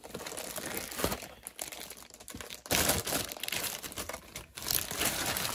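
Clear plastic packing bag crinkling and rustling as a boxed power supply is worked out of it and its foam end caps, with louder handling from about halfway through.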